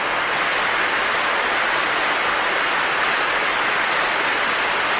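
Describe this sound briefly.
Heavy rain falling steadily: an even, unbroken hiss with no single drops standing out.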